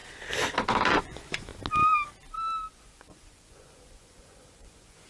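Rustling against brush, a sharp knock, then two short squeaks, the first dipping slightly in pitch, typical of an old wooden door's hinges being moved.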